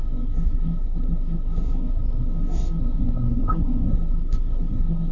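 Steady low rumble of engine and road noise inside the cabin of a Kia K8 with the 2.5-litre four-cylinder petrol engine, driving in town. Two short faint beeps sound about three and a half seconds in and again near the end, with a few faint clicks.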